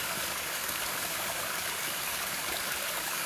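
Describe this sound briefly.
Small woodland stream trickling and splashing down a rocky, stepped channel.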